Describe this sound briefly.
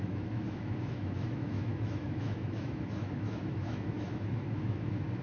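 Chopped carrot, onion and garlic sizzling in a saucepan while a spatula stirs them.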